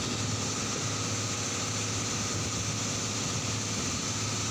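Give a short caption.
Outrigger boat's engine running steadily under way, with the rush of water and spray along the hull.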